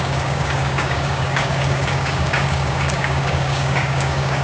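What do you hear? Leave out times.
Banana rolls in spring-roll wrappers shallow-frying in hot oil: a steady sizzle with scattered sharp pops and crackles. A steady low hum runs underneath.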